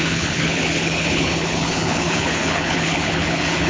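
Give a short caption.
Small corn sheller (maize thresher) running while shelling cobs: a steady mechanical hum with an even noisy rush over it.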